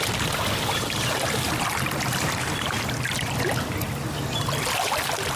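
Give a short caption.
Shallow river water splashing and trickling as a person wades through it, pushing a plastic kayak alongside.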